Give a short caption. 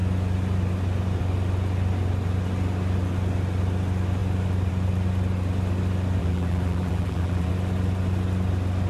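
Jabiru J170 light aircraft's engine and propeller droning steadily, heard inside the cabin.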